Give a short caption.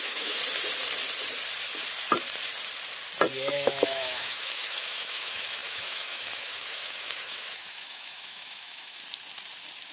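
Mussel meat sizzling as it fries in hot oil in a steel wok, stirred now and then with a utensil.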